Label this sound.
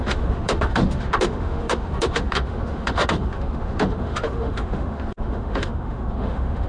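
hail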